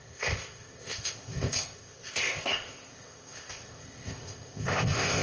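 Kitchen handling noises: several sharp knocks and clicks, the loudest about two and a half seconds in, then about a second of scraping and rustling near the end.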